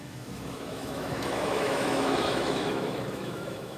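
Pickup truck driving, heard from inside the cab: engine and tyre noise that swells up for a couple of seconds and dies away again.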